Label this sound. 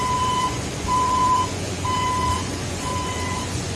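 reach truck beeper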